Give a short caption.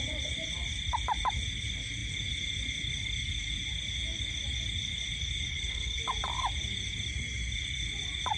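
Frogs calling at night: a steady high-pitched chorus throughout, broken by short, loud chirps.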